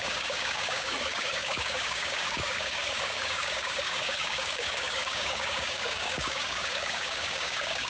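Shallow mountain stream running low, trickling and babbling steadily over rocks and small ledges.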